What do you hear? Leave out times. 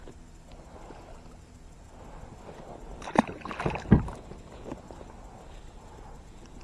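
Knocks and clicks of gear being handled in a plastic kayak.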